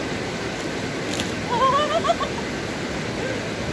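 A stream rushing steadily, with a short wavering voice sound about halfway through.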